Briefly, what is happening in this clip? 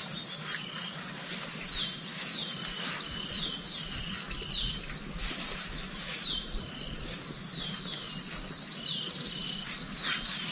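Insects in the vegetation.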